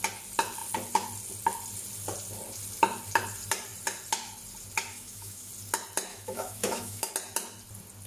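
Chopped garlic, bird's-eye chili and ginger sizzling lightly in a little hot oil in a non-stick wok while they are stir-fried until fragrant. A metal spatula taps and scrapes the pan in irregular clicks, about two a second.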